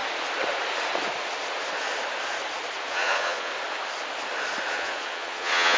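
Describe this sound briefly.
Steady rushing of a stream.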